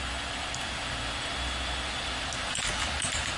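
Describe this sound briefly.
Typing on a computer keyboard: a few scattered key presses.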